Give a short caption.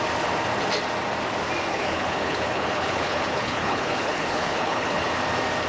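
Crawler excavator diesel engines running steadily under load while digging, with scattered knocks and clinks of rock in the bucket.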